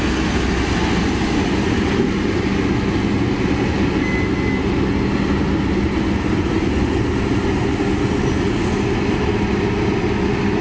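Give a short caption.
Heavy diesel engines running steadily: a Kobelco SK200 excavator driving up onto a self-loader truck's tilted deck, with the truck's engine also running.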